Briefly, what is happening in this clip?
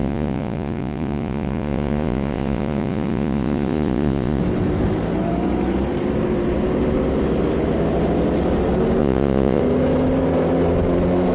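Superbike engine running at low speed in traffic.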